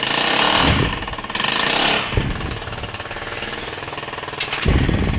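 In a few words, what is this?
scooter engine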